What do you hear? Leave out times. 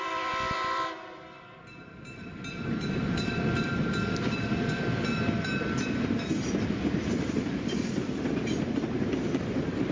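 Diesel locomotive air horn sounding multi-note chords on historic EMD locomotives.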